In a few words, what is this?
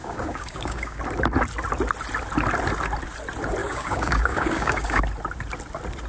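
water splashing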